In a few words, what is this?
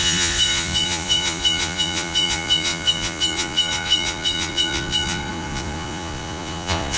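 crossing bell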